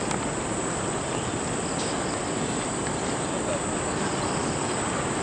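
A steady high-pitched insect drone over an even background hiss of outdoor noise, with two faint clicks just after the start.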